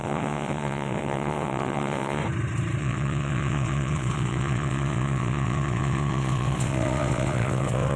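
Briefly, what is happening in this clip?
Diesel-hauled passenger trains at a station.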